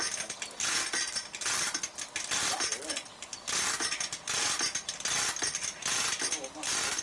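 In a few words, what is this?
ratchet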